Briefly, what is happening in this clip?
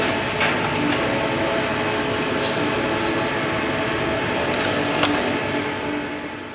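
eGen CR-Alpha pyrolysis unit's machinery running steadily, a mix of motor hum and mechanical clatter. Wood chips are tipped into the feed hopper a few times, each a brief rushing pour.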